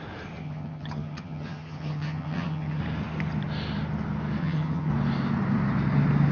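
A steady low motor-vehicle engine hum that grows steadily louder through the second half.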